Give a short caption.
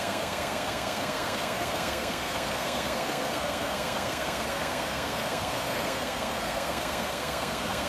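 Fast mountain stream water rushing over rocks and a small drop.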